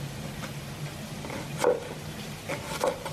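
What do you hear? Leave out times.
Kitchen knife slicing a white onion on a wooden cutting board: a few sharp knocks of the blade on the board.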